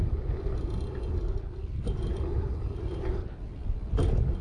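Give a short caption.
Mountain bike riding a dirt jump line: wind buffeting the bike-mounted camera's microphone and tyres rumbling over hard-packed dirt.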